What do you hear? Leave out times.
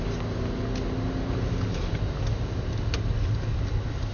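Inside the cabin of a 2005 Audi Allroad: the 2.7-litre twin-turbo V6 runs quietly under steady road and tyre rumble.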